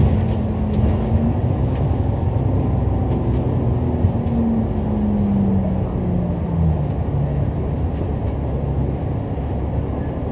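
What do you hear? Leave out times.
Dennis Enviro500 MMC double-decker bus engine running, heard from on board.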